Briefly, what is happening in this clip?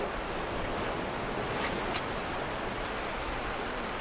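Ocean surf washing on a rocky shore: a steady, loud rush of water noise.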